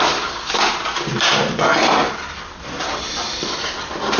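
Paper polyhedron models being handled and set down on a table: a few light knocks and clacks with rubbing rustles, mostly in the first two seconds, then quieter handling.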